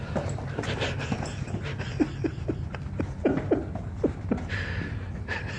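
A dog in rubber booties walking on a tile floor, its booted feet making a string of short, irregular scuffs and taps. The loudest two come about three and a half seconds in. The dog pants between them.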